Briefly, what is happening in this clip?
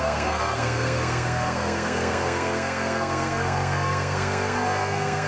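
598-cubic-inch big-block V8 with a solid roller cam running hard on an engine dyno, its pitch climbing steadily as it is pulled up through the rev range under load.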